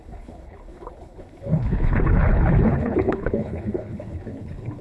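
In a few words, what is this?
bubbles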